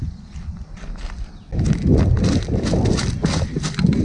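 Footsteps of a person walking quickly over grass and dry leaves, heard as quick rhythmic thuds with rumble from the moving action camera, getting louder about two seconds in.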